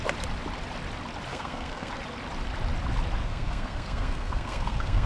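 Running water: a steady rushing with a few faint ticks.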